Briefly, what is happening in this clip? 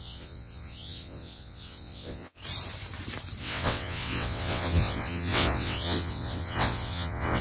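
Insects calling in a steady high trill, with rustling and snapping of grass and leaves as plants are pulled by hand in a field. Later the insect call becomes a rapid pulsed chirping, with a few short, falling bird calls over it.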